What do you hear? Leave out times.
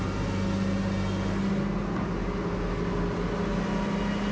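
A large engine running steadily with a constant low hum: the stationary engine that powers the sawmill.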